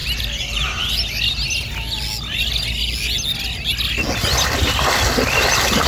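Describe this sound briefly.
Trapped catfish thrashing in a shallow mud trap, with irregular wet slaps and knocks.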